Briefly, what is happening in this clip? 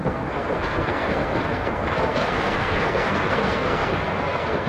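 Steady riding noise from a Honda CB150R motorcycle under way.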